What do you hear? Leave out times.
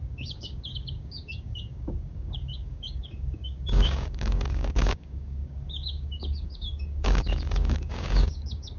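Baby chicks peeping continuously, many short high chirps overlapping.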